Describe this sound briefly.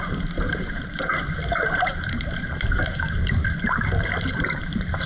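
Underwater ambience heard through a GoPro's waterproof housing: muffled rushing and gurgling water with a low rumble and frequent small clicks and crackles.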